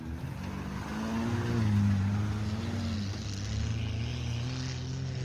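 Mitsubishi Pajero's engine running under load as the SUV drives off through mud and snow, the revs wavering up and down.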